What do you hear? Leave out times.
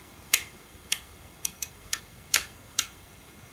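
About eight sharp, irregularly spaced clicks from a home-built relay computer's front panel, as an instruction is switched into memory and the program counter is advanced.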